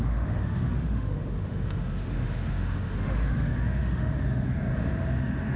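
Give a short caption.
Boat's outboard motor running, its pitch rising and falling as the throttle is worked while pulling away from the ramp.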